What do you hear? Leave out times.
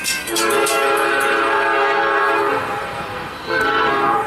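Diesel locomotive air horn sounding a series of long and short blasts as a freight train approaches a crossing.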